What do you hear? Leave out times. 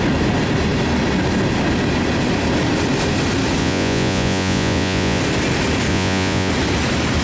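Mixed freight train of tank cars, boxcars and covered hoppers rolling past: a steady, unbroken sound of steel wheels running on the rails.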